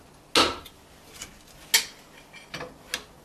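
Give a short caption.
Electric arc welding on steel.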